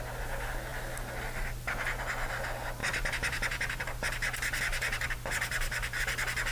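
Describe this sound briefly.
Felt-tip marker scratching back and forth on paper in quick, continuous shading strokes, colouring in a petal.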